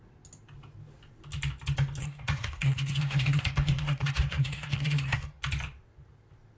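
Typing on a computer keyboard: a fast run of key clicks lasting about four seconds, starting about a second in, then one more single click near the end.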